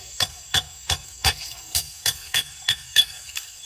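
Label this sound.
hammer on anvil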